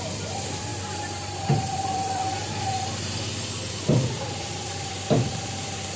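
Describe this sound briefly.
Metal-workshop noise: a steady hiss over a low machine hum.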